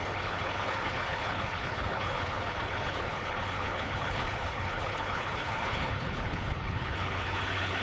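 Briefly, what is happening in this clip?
John Deere 8600i forage harvester's engine running steadily with a deep hum and a thin, steady whine over it, while the machine sits bogged down in deep mud.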